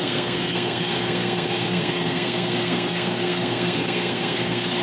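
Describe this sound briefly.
Hobart commercial dishwasher running its wash cycle: a steady hum with one held tone over a hiss.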